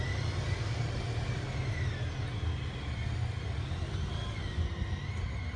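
Motor vehicle running: a steady low rumble with a high whine that slowly wavers up and down.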